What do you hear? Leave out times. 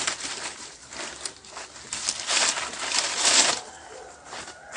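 Irregular rustling and crinkling handling noises.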